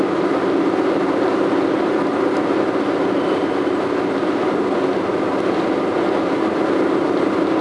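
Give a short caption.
Steady road and tyre noise with engine hum inside a moving car.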